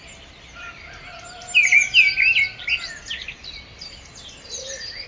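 Birds chirping: quick, high chirps in a busy run about two seconds in, with a few scattered chirps after it, over a faint steady hiss.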